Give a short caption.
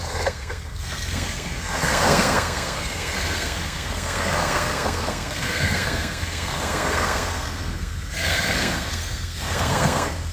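Small sea waves breaking and washing up a sandy beach.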